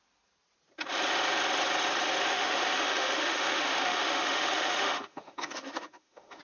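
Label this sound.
sewing machine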